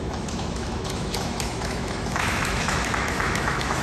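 Background noise of a large, echoing sports hall: a steady low rumble with scattered faint taps and clicks, and a broader rush of noise joining about halfway through.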